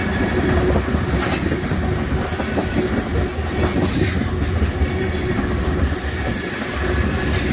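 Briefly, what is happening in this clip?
Loaded railroad tank cars of a freight oil train rolling past close by: a steady rumble of steel wheels on the rails, with a thin steady wheel squeal and occasional clacks as the wheels cross rail joints.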